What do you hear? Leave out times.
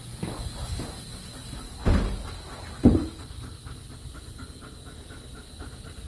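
Hair dryer blowing with a steady hiss, aimed at a dog's face.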